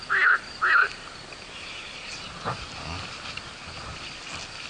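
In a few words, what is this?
frog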